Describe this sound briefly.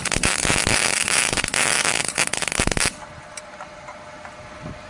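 Wire-feed welder arc crackling and spitting in two runs.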